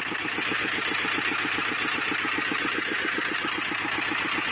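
Swaraj 724 FE tractor's two-cylinder diesel engine idling with a steady, even beat.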